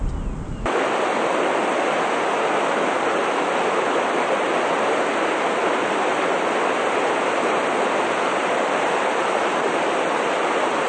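Steady rush of river water running over rocks in a riffle. It starts abruptly about half a second in and holds even, with no other events.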